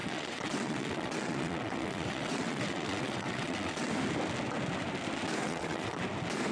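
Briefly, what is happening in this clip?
Fireworks display.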